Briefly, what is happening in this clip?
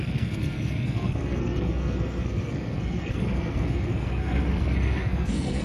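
Airliner cabin noise in heavy turbulence: a loud, steady low rumble of engines and airflow through the fuselage.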